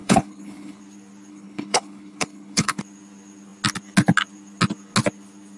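Computer keyboard keys being typed on: short sharp clicks, singly and in quick clusters, from about one and a half seconds in, over a steady faint hum. A brief spoken word sounds at the very start.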